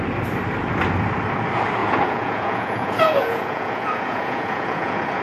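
Queensland Rail heritage diesel locomotive 1461 running steadily as it moves slowly along the track. A few short sharp sounds stand out above it, the loudest about three seconds in.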